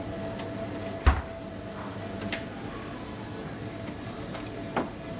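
Three sharp metallic knocks of a portafilter being handled at an espresso machine, the first the loudest with a dull thud, over a steady hum.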